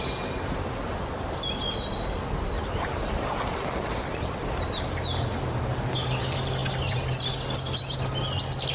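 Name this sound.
songbird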